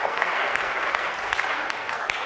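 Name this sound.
audience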